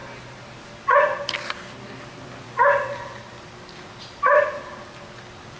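A dog barking three times, evenly spaced about a second and a half apart.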